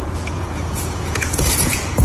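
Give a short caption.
Scraping and rustling as a baby monkey's hands rub against the cardboard box wall and a loose strip of plastic, over a low steady hum.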